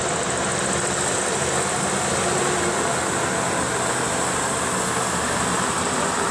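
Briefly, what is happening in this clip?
Olympia ice resurfacer running steadily as it drives across the rink resurfacing the ice, with a steady high hiss over the low engine sound.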